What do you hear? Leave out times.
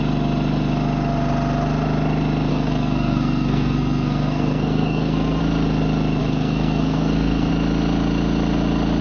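Shed Mule shed mover's engine running steadily as the machine drives.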